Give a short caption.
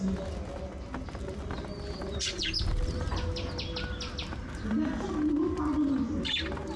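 Budgerigars chirping in a flock: short, sharp calls scattered throughout.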